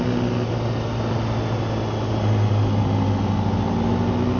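Kawasaki Ninja ZX-6R 636 inline-four engine running steadily at low road speed, with wind noise. The engine note strengthens and rises slightly about halfway through.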